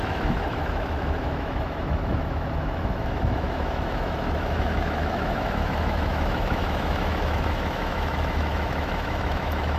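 Diesel semi-truck engine idling with a steady low rumble.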